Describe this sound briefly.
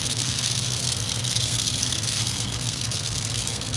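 Car cabin noise at motorway speed: a steady low drone from engine and tyres.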